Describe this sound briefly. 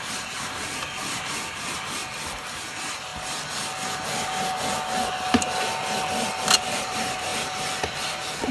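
Crumby cordless mini vacuum running as it is rubbed back and forth over car floor carpet: a steady hiss with the scrape of the nozzle on the pile.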